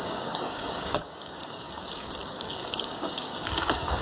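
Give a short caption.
Bark being pried off a felled log with an axe.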